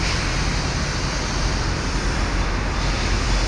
next to Guggenheim Bilbao - next to Guggenheim Bilbao (schuettelgrat)
next to Guggenheim Bilbao, under the motorway at noon
Bilbao, Spain, 23 August 2010